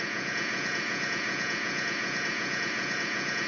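A steady engine-like idling drone with a regular throb of about three to four beats a second.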